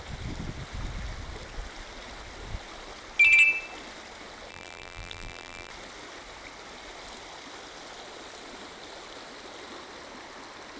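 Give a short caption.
Floodwater rushing along a street: a steady rushing hiss with louder low rumbling stretches.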